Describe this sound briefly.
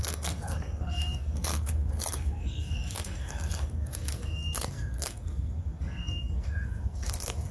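Sulphur-crested cockatoo biting and crunching a biscuit in its beak: a string of sharp, irregular cracks. Short chirps of other birds sound in the background.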